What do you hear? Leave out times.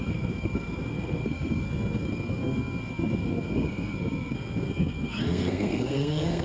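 DJI Phantom 2 quadcopter's electric motors and propellers heard from the drone's own camera mount: a steady multi-tone whine after spin-up, over heavy rushing propeller downwash on the microphone.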